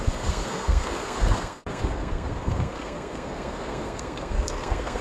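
Sea waves washing against shore rocks, with wind buffeting the microphone in low thumps. The sound cuts out for a moment just under one and a half seconds in.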